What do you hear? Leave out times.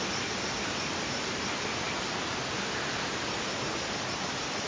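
A steady, loud rushing noise that holds at one level without a break.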